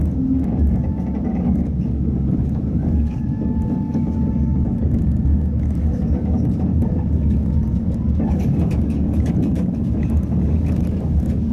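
Tatra T3 tram (MTTCh modernisation) running between stops, heard from inside the car: a steady low rumble of wheels on rail and running gear, with a faint whine. A run of sharp clicks and rattles comes about eight and a half seconds in.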